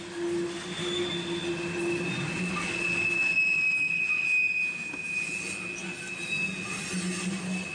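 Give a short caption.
Loaded coal cars of a CSX freight train rolling past close by, the wheels squealing in steady high-pitched tones over the low rumble of the cars.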